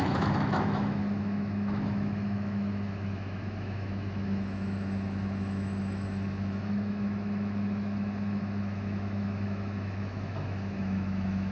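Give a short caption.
Caterpillar 325LN hydraulic excavator's diesel engine running steadily under load as the boom, bucket and swing are worked. Bursts of hydraulic and metal clatter with faint high squeaks come as the arm moves.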